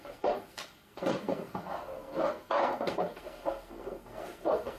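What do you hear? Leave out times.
Stiletto heels knocking irregularly on a laminate floor as a pair of high heels is stepped into and shifted about in, with softer rustling between the knocks.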